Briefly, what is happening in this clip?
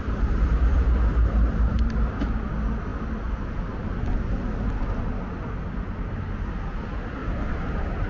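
Road and traffic noise heard from a moving bicycle.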